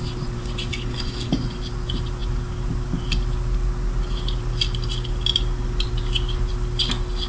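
Light, irregular clicks and scratches as a small blade and fingers work at the mica spacers and metal plate of a dismantled 6L6G beam pentode's electrode assembly, over a steady low electrical hum.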